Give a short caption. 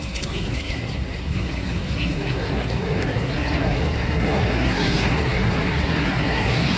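Mute swan cygnets peeping: many short, high calls, repeated all through.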